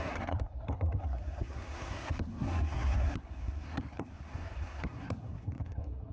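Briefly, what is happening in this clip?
Fireworks display: aerial shells bursting in quick succession, a dozen or more sharp bangs over a deep rolling boom, with stretches of crackling hiss between them.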